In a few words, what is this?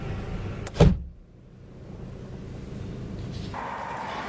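car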